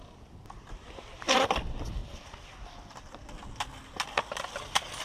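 Skateboard wheels rolling on a concrete bowl, with a loud scraping slide about one and a half seconds in. A run of sharp clacks and knocks follows in the last two seconds as the board hits the concrete.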